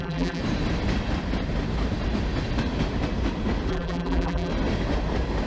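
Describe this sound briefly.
Freight cars of a mixed freight train rolling past close by: a steady loud rumble of steel wheels on the rails, with a constant clatter of wheels over the rail joints.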